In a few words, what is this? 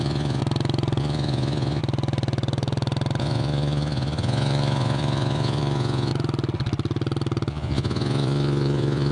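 motorcycle engine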